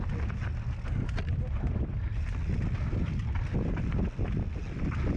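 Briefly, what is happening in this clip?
Wind rushing over the microphone, with rapid knocks and rattles of a mountain bike riding over a rough trail.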